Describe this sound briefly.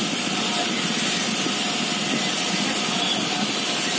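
A steady mechanical hum with a faint steady whine running through it, no starts or stops.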